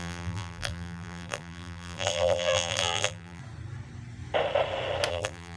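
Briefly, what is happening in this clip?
Plastic buttons on top of a Craig CR41805 clock radio clicking as they are pressed, about half a dozen times.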